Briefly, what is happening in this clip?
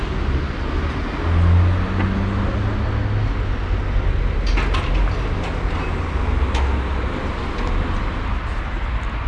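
Steady low road-traffic rumble.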